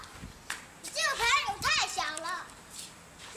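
A young child's high-pitched voice calling out in wordless play cries, a short one near the start and a louder run of rising and falling calls in the middle.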